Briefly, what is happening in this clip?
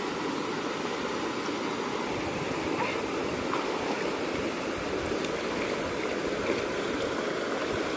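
Steady rush of a stream and a small waterfall, mixed with water being splashed by hand.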